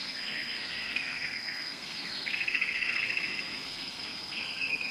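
Several wild birds singing together in woodland: short chirps and falling whistles, with a fast trill about halfway through. A thin, steady high tone runs underneath.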